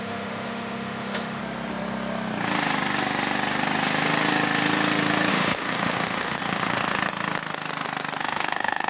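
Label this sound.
paintball marker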